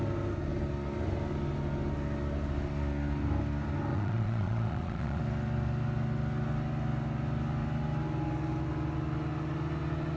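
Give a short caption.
Twin outboard motors on a speedboat running at high speed, a steady engine drone over the rush of water and wind.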